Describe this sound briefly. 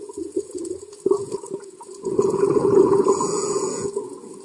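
Scuba diver breathing through a regulator, heard underwater: four breaths, each a long burst of bubbling exhaust bubbles paired with a short sharp hiss from the regulator, with calmer water noise in between.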